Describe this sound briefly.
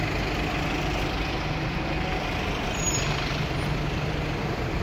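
Steady road traffic on a city street, with the low running of a large vehicle's engine passing close by.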